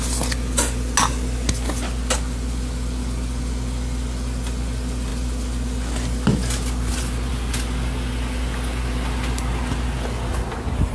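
Scattered clinks and knocks of kitchen utensils and containers against a pan while chicken wings are seasoned and dredged in flour, over a steady low hum that stops about ten seconds in.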